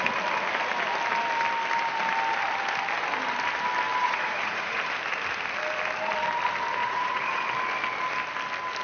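Large audience applauding steadily, the applause slowly dying down toward the end.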